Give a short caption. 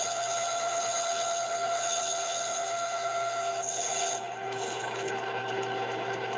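A small Chinese 3-in-1 mill-lathe-drill combo running, its motor and gearing humming steadily with several whining tones, while a lathe tool turns down a Delrin bushing.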